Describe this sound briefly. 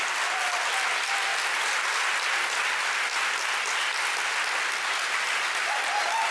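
Large audience giving a standing ovation: steady, dense applause, with a few short cheers rising above the clapping now and then.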